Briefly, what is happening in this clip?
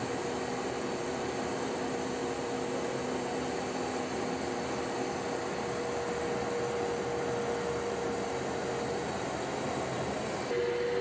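Steady jet aircraft noise in flight: an even rushing roar with a constant humming tone.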